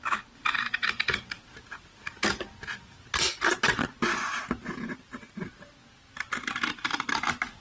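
Scissors snipping through thick pink cardstock in short cuts, with the card rustling as it is held and turned; the sharpest snips come about two and three seconds in.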